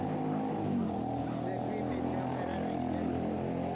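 A motor vehicle's engine running steadily close by, a loud even drone that holds without rising or falling.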